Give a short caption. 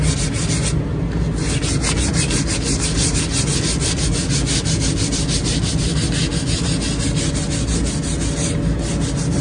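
Sandpaper rubbed by hand along a wooden shovel handle in quick, even back-and-forth strokes.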